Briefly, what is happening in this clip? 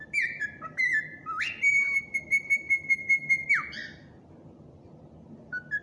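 Cockatiel whistling a tune: a string of clear whistled notes that swoop up and step between pitches.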